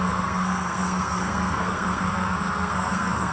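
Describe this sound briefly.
Insects chirring steadily in an even, continuous chorus, over a steady low hum.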